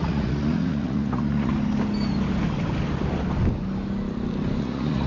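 A boat engine running steadily, with a couple of short seagull cries over it.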